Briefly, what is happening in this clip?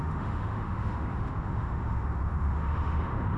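Steady low rumble and hiss of open-air background.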